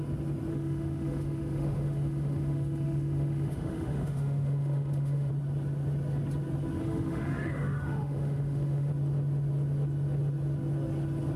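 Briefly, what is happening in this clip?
Boeing 737-700 cabin drone while taxiing, with the CFM56-7B engines at low thrust: a steady, loud low hum that holds level throughout.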